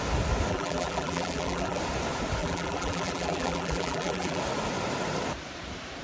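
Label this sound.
running water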